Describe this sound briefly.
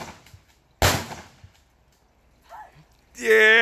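Rifle fire.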